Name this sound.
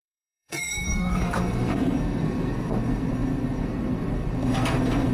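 elevator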